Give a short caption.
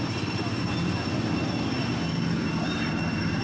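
Steady low rumble of distant engine noise, with a faint, steady high-pitched whine above it.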